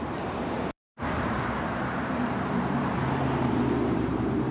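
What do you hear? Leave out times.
Passing road traffic: steady tyre and engine noise.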